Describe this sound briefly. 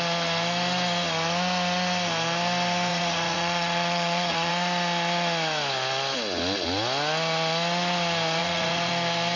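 Two-stroke gasoline chainsaw ripping lengthwise through very hard wood, the engine held at high revs under load.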